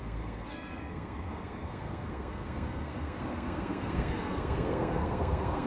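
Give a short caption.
A tram passing by.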